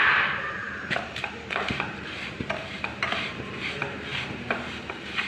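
A spatula stirring and scraping grated coconut and sugar around a frying pan, in short strokes about two to three a second. It opens with one loud rasping rush at the very start.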